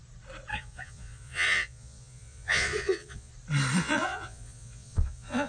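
Short, breathy bursts of laughter, four or five of them, then two sharp knocks near the end.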